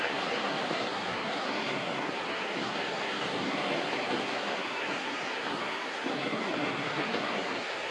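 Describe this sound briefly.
Steady wash of small surf breaking and running up a sandy beach, mixed with wind on the microphone.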